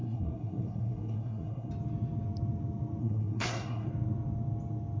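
Lone Star Grillz pellet smoker running with a steady low hum and a faint constant whine from its fan. About three and a half seconds in there is a short swish.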